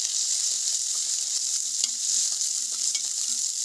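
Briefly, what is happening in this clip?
Mustard seeds, fenugreek and dried red chillies crackling in hot oil in a nonstick kadai.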